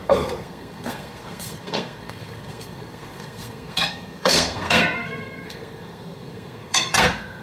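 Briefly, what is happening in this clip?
Dishes and utensils knocking and clinking, about eight separate sharp knocks.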